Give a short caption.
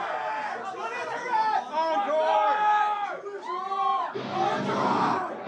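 Club crowd shouting and cheering between songs, many voices at once.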